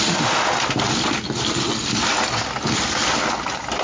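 Lumps of charcoal scraping and clinking as they are scooped from a heap with a metal scoop, in uneven scrapes with a few sharp clicks.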